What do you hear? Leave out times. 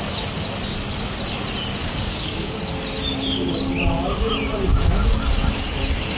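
Outdoor garden ambience: a high, pulsing trill that runs in long spells with brief breaks, and a few short falling bird chirps now and then.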